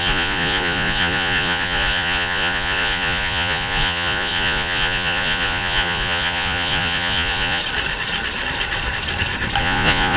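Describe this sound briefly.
Steady running noise of a model-railway camera truck rolling along the track as a sound-fitted Pannier tank locomotive pushes it.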